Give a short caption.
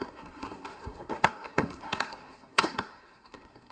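Fingers prying at a perforated cardboard advent calendar door, making irregular sharp clicks, knocks and scratches on the cardboard.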